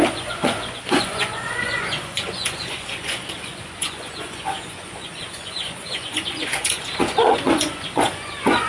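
Chickens clucking, a short call about one and a half seconds in and a quick run of clucks near the end, over close-up chewing and mouth sounds of someone eating rice by hand.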